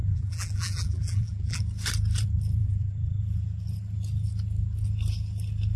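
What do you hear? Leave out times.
A macaque tearing and biting into a piece of soft yellow fruit.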